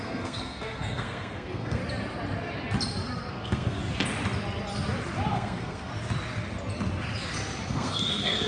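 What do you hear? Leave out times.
A basketball bouncing and dribbling on a gym floor, with players and spectators calling out across a large gym.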